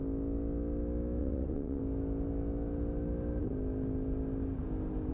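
Yamaha MT-10 crossplane inline-four accelerating hard under full throttle, its pitch climbing through four quick-shifter upshifts. Each shift is a brief stutter as the quick shifter cuts power for an instant, and acceleration resumes with no clutch pull and no throttle lift. Wind rush on the microphone sits under the engine.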